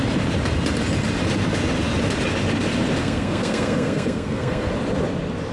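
Loaded double-stack container cars of a freight train rolling past at speed: a loud, steady rumble with sharp wheel clacks over the rail joints every second or so.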